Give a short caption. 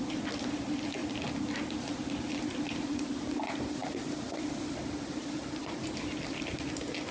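Great Pyrenees puppy crunching dry kibble from a metal food bowl: quick, irregular crisp crunches and clicks, over a steady low hum.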